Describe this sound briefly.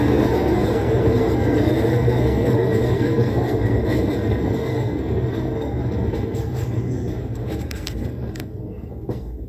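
Whirlpool 17 kg top-load washing machine in its spin stage, the tub spinning with a steady mechanical hum and rush.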